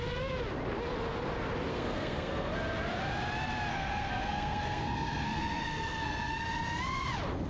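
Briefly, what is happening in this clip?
Brushless motors and propellers of a 5-inch freestyle FPV quadcopter whining, the pitch swinging with the throttle.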